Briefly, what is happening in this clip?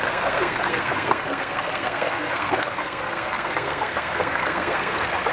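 A mountain stream rushing over rocks: a steady, loud water noise.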